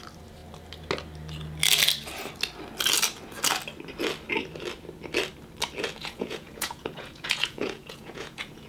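Close-miked biting and chewing of a taco: a run of short crunching and mouth-click sounds, thickest from about one and a half seconds in.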